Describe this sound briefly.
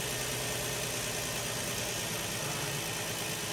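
Audi A3's 3.2-litre V6 engine idling steadily, with its PCV valve newly replaced.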